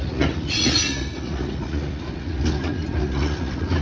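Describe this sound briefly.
Freight wagons rolling past at close range: a steady rumble of steel wheels on the rails.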